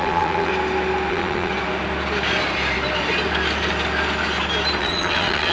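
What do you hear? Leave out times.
Outdoor railway-yard ambience.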